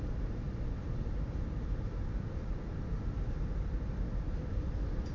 Berlin Bürknerstr., backyard window - Hinterhof / backyard ambience
23:31 Berlin Bürknerstr., backyard window
(remote microphone: AOM5024HDR | RasPi Zero /w IQAudio Zero | 4G modem
Berlin, Germany